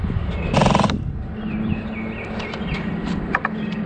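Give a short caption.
Small birds chirping outdoors over a steady low hum.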